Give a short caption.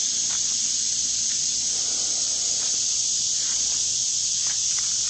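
Steady high-pitched chorus of insects, unbroken throughout, with a few faint ticks from footsteps through the grass.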